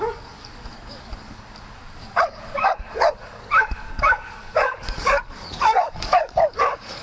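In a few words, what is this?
dog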